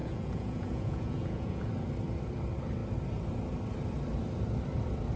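Steady rumbling noise with a heavy, fluttering low end and no clear events.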